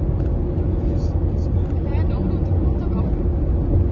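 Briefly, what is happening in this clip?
Steady low rumble of engine and road noise inside a moving car, with a faint steady hum, and faint voices in the cabin now and then.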